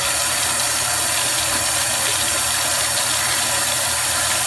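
Kitchen tap running steadily into a sink, the stream splashing over a glass mason jar being rinsed under it.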